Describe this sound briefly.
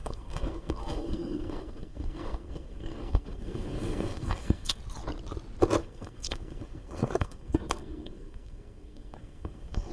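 Frost being chewed, close to the microphone.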